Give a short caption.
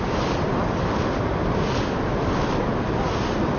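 Wind buffeting the microphone.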